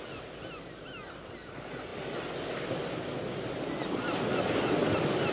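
Steady rushing noise like ocean surf, slowly getting louder, with runs of short chirping calls about half a second in and again past the middle.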